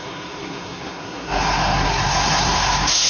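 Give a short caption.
Small milling machine drilling into an aluminium block.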